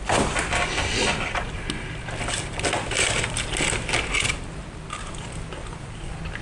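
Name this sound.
chewing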